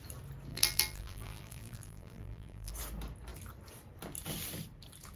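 Close, wet eating sounds: scattered smacks and clicks of chewing and of fingers squishing rice and curry on a plate, sharpest about a second in, over a low steady hum.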